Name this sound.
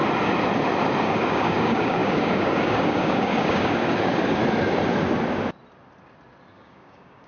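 train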